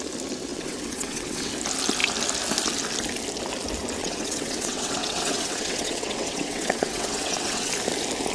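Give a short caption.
Battered zander pieces deep-frying in hot oil in a kazan.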